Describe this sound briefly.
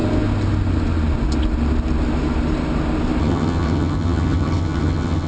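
Car engine and road noise heard from inside the cabin while driving: a steady low rumble whose engine pitch rises and falls.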